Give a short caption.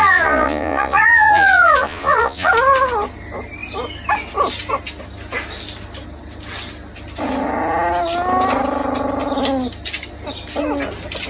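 Three-week-old Miniature Schnauzer puppies whining and squealing.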